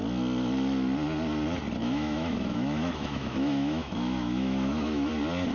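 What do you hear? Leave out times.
Dirt bike engine under load on a steep rocky climb, the throttle opening and closing again and again so the pitch keeps rising and falling.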